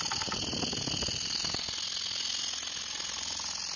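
Stuart 10V single-cylinder model steam engine running fast on compressed air, freshly oiled: a rapid, even exhaust beat over a steady hiss of air.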